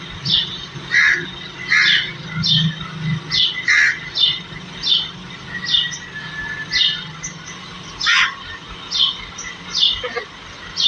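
Birds chirping: a string of short, high chirps about every half second, with a louder, lower call now and then.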